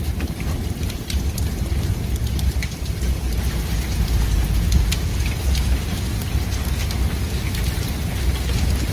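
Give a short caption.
Rain falling steadily, with many sharp ticks of drops landing and a low rumble of wind on the microphone.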